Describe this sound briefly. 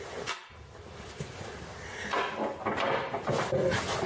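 Metal clanks and rattles from a tractor's three-point hitch as the lower lift arms and hitch pins are handled and fitted by hand to hook up an implement.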